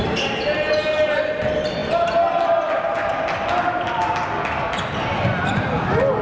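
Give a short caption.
Indoor handball game: the ball bouncing on the court amid shouting voices, in a large, echoing hall.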